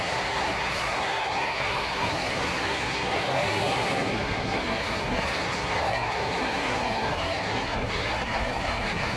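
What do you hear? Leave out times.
Passenger express train approaching and running through a station at high speed. A horn sounds in the distance early on.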